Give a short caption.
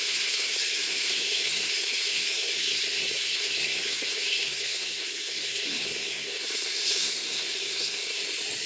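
Masala-marinated fish pieces sizzling in hot oil on a flat iron pan.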